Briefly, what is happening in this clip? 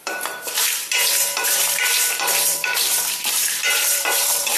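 Lentils and dried red chillies dry-roasting in an aluminium kadai, stirred and scraped with a wooden spatula, with some ringing from the pan.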